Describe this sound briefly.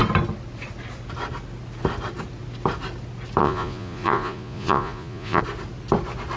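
Egg omelette cooking in a square nonstick pan.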